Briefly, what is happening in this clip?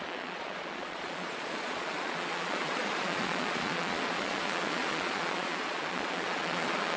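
Surf from small waves breaking on the shore: a steady hiss that slowly swells and eases.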